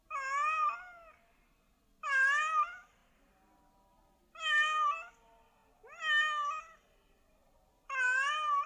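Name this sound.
cat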